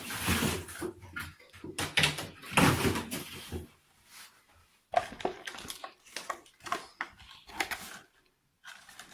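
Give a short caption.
Hands handling a plastic RC buggy on a table: irregular knocks, clicks and rattles as it is picked up and turned over.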